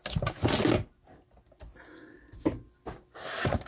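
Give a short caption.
Sliding paper trimmer cutting a folded book page.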